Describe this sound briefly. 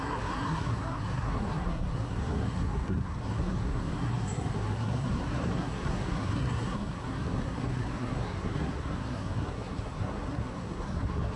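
City street traffic: car, tricycle and motorcycle engines running and passing in a steady low rumble.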